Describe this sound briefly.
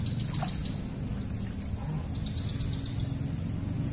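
Riverside insect chorus.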